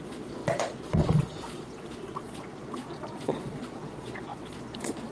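Spice jar handled over a skillet: two sharp clicks about half a second in, then faint light ticks as crushed red pepper flakes are shaken over the chicken.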